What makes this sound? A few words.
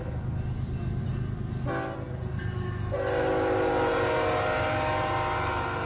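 freight train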